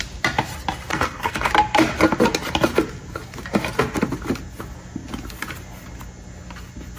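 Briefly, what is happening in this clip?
Distributor cap with its spark plug wires being handled and seated onto the distributor: a scattered run of light plastic clicks and knocks.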